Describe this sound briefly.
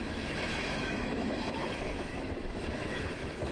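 Freight cars of a long train rolling past close by: a steady rumble of steel wheels on rail with a rhythmic clickety-clack as the wheel sets cross rail joints.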